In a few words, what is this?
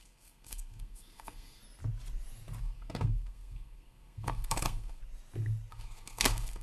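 card pack wrapper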